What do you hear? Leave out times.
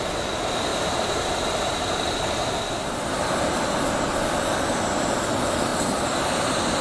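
Backpacking gas canister stove.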